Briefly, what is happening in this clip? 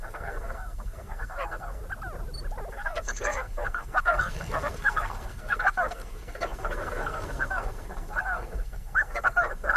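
A flock of crowned and spotted sandgrouse calling continuously as they drink: many short, overlapping chattering notes.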